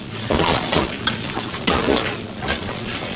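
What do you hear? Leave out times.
Pistol boxes being lifted from a stack and set down on a glass counter: a few separate knocks and clatters, with one box handled as it is opened.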